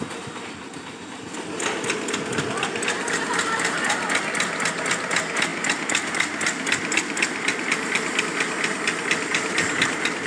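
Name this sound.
incense stick machine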